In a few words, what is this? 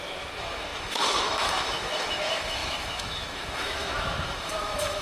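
tennis ball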